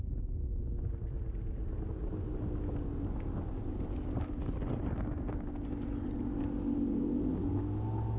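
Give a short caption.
A Mercury 250 Pro XS outboard drives a bass boat at speed, with wind rushing over the microphone.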